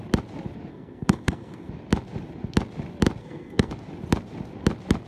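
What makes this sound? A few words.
fireworks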